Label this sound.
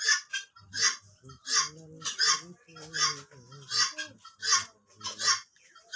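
swamphen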